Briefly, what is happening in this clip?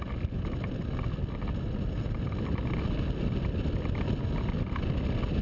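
Loud, steady rumble of airflow buffeting the microphone of a camera mounted on a hang glider in flight.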